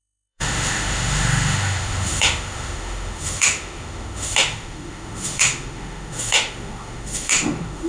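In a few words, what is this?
wall switch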